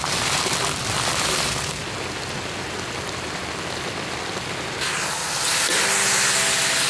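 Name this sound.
frying food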